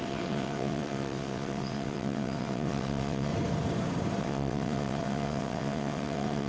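MEMU electric passenger train running steadily along the track, a constant rumble of wheels and rushing air heard from an open window at the carriage side.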